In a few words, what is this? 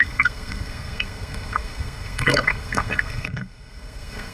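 water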